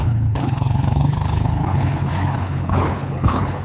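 Royal Enfield Bullet's single-cylinder engine and exhaust running under way with a steady low thump, with a few short noisy bursts about three seconds in.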